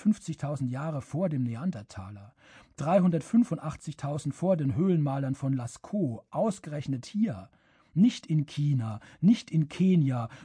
bei hoetensleben - braunkohlegruben
Produktion: Deutschlandradio Kultur/Norddeutscher Rundfunk 2009